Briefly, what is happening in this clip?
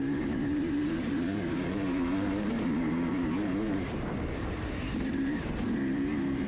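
Enduro dirt bike engine revving up and down as the bike is ridden.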